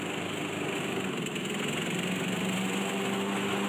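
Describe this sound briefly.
Riding lawn mower's small engine running steadily under way.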